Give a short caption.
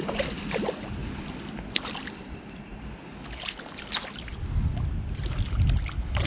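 Hooked trout splashing at the water's surface as it is reeled in to the bank, a handful of short splashes.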